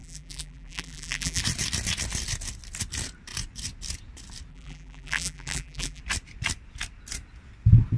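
A small rusty metal pin scrubbed against the bristles of a hand wire brush to scour off rust softened in a vinegar bath: fast back-and-forth scrubbing at first, then separate strokes about two a second. A single dull low knock near the end.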